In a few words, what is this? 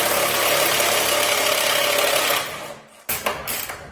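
power drill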